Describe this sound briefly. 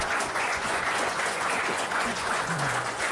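Audience applauding.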